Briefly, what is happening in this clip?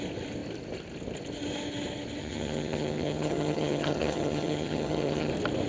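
Mountain bike rolling downhill on a dry dirt and loose-rock trail: a steady rumble of tyres on the dirt with frequent clicks and rattles from the bike over the rough ground.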